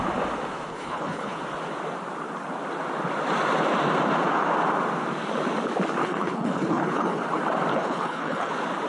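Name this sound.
ocean waves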